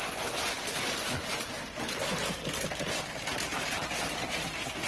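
Wrapping paper crinkling and crackling as a baby plays with it, a dense run of small crackles.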